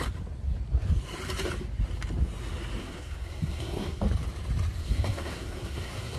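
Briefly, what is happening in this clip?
Corrugated plastic drain pipe scraping and rustling as it is hauled along a trench, in a few noisy bursts, with light knocks, over a steady low rumble.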